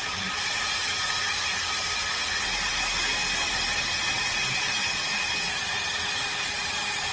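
Heat gun running steadily: an even fan hiss with a faint high whine, blowing hot air to shrink heat-shrink tubing over a soldered wire splice.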